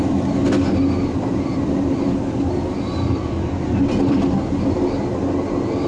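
A train running along the track, heard from the head end: a steady drone with a few sharp clacks of the wheels over rail joints.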